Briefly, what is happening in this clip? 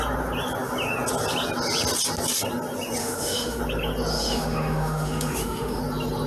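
Two Border Collie puppies play-fighting on wooden deck boards: soft scuffling.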